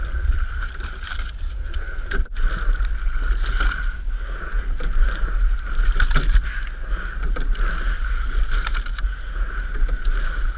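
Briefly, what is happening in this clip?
Double scull being rowed.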